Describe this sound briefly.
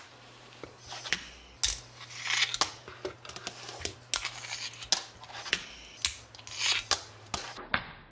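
Fingerboard tricks on a granite ledge and a tabletop: repeated sharp clacks of the small board popping and landing, with short scrapes of the trucks and deck sliding along the stone edge.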